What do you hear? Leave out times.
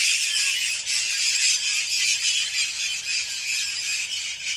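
A flock of Cape parrots calling together in flight.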